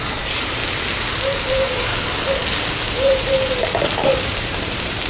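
Beaten eggs sizzling as they pour into a hot frying pan on a portable gas stove. About four seconds in comes a cluster of sharp clicks from a fork scraping the jug, and another click near the end.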